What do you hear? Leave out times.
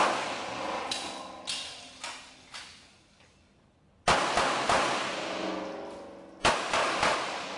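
Handgun shots fired in an indoor concrete range, each sharp crack trailing off in a long echo.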